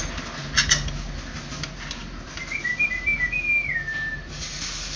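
A person whistling a short phrase of a few high notes that ends on a falling glide. Earlier come a few light clicks from the plastic dispenser being handled against the wall.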